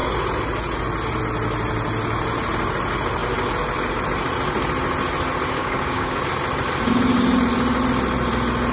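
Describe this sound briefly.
Peterbilt 365 dump truck's diesel engine idling.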